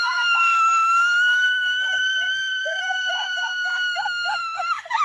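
A long, high-pitched scream of joy held for about five seconds, with shorter excited cries and laughter from others underneath. Near the end it breaks into rapid up-and-down whooping cries.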